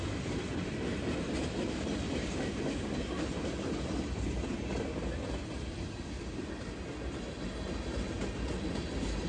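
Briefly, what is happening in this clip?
Freight train cars rolling past in a steady low rumble, with wheels clacking over the rail joints.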